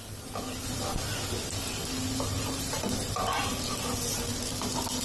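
Grated potato pancakes shallow-frying in oil in a nonstick frying pan, a faint steady sizzle, with scattered light clicks and scrapes of a metal slotted spatula against the pan as a pancake is lifted to check its browning.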